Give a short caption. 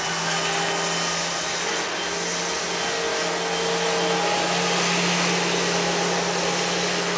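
Steady motor hum.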